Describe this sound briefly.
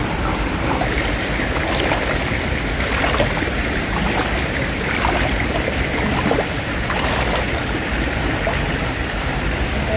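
Steady rush of flowing floodwater with a low wind rumble on the microphone and a few small splashes.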